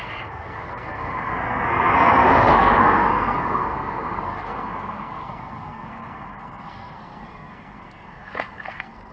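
A car driving past, its tyre noise building to its loudest about two seconds in and then fading away. A single sharp click near the end.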